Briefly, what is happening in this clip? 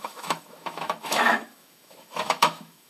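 Plastic doll and toy dollhouse furniture being handled and set down on a dollhouse shelf.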